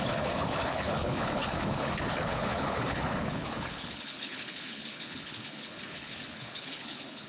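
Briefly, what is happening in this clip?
John Deere 6110 tractor pulling an International Harvester 440 small square baler and a McConnel bale packer while baling straw, with the tractor engine and baler machinery running and occasional sharp knocks and clatter from the baler and packer.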